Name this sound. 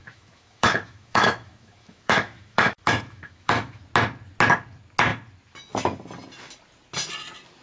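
hammer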